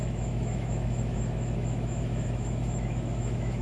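An insect chirping a high, thin pulse about three times a second, over a steady low hum.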